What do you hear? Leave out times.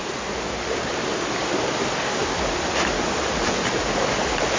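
Steady rushing hiss of flowing stream water, with a few faint clicks.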